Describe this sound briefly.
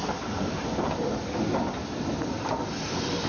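The 110-year-old steam locomotive KA 692 moves off slowly.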